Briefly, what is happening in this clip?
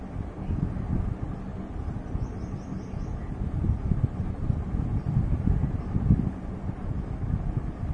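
Low, uneven rumbling noise of air buffeting the microphone, with three brief high trills.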